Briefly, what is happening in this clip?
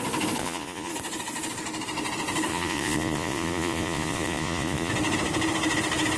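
Ride-on live steam miniature locomotive running along its track: a steady, dense noise of the running gear and steam, dipping briefly several times.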